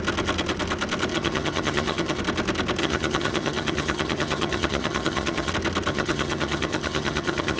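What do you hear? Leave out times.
Creed teleprinter printing at 100 words per minute: a fast, unbroken mechanical clatter of rapid, even strikes.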